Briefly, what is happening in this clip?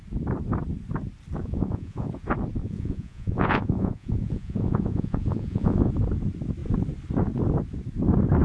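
Strong wind buffeting the phone's microphone in uneven gusts: a low rumbling noise that swells and drops.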